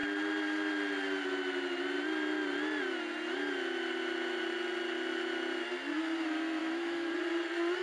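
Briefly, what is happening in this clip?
Brushless motors and ducted propellers of a BetaFPV Beta85X FPV whoop in flight, heard through its onboard HD camera: a steady whine whose pitch rises and dips with throttle changes.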